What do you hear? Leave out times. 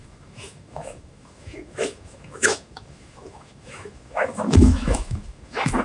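Two grapplers in gis working a sweep on training mats: fabric rustling and scuffing with scattered short knocks, and dull thuds of bodies landing on the mat.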